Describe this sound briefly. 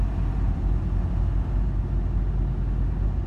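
Steady low rumble of a semi-truck's engine and road noise on wet highway pavement, heard from inside the cab.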